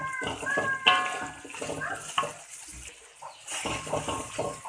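Wooden spatula stirring and scraping thick curry paste around a wok, with scattered light knocks against the pan. A high wavering call is heard in the first half-second.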